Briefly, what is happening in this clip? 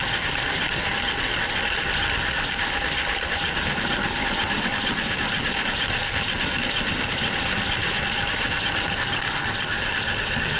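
Steady running noise of a model-railway camera truck rolling along the track as a sound-fitted Pannier tank locomotive pushes it.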